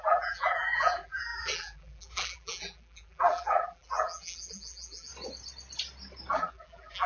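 Roosters crowing several times, with a small bird's rapid high trill about four seconds in. Sharp clicks of eating by hand come in between.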